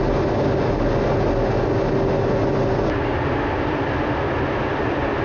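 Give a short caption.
Steady, loud rumble and rush of an F/A-18 Hornet heard from inside the cockpit in flight, engine and airflow noise with a steady mid-pitched hum.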